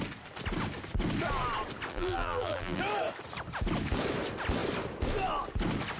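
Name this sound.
gunfire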